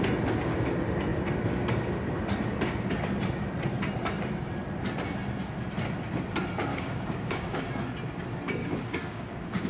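Passenger train coaches rolling past, wheels clacking irregularly over rail joints and points under a steady rumble, the sound easing slightly toward the end.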